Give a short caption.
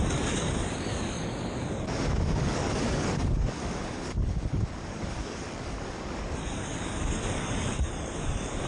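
White-water rapids rushing and churning around a kayak, with wind buffeting the camera microphone and scattered splashes and knocks from paddle strokes.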